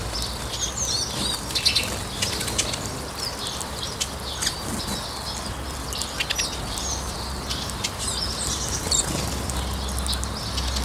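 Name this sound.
siskin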